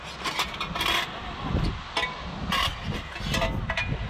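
Thin metal folding panels and a wire frame being handled and unfolded: a string of light metallic clicks and clatters, several with a brief ring.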